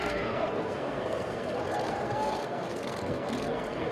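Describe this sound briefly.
Indistinct chatter of several people talking in the background, with a few faint clicks.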